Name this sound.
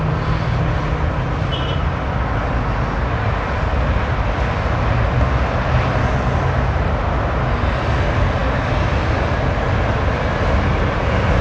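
jet engine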